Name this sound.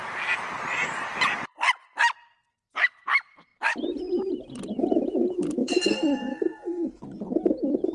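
geese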